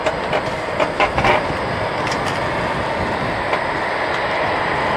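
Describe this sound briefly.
Eurofighter Typhoon fighters taxiing, their twin EJ200 turbofan engines a steady distant rushing noise.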